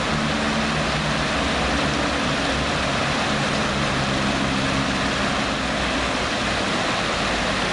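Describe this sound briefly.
River water rushing steadily over shallow rapids.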